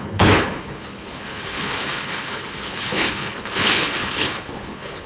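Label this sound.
knock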